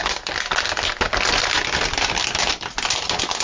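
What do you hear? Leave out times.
Plastic packaging bag crinkling and rustling as it is handled.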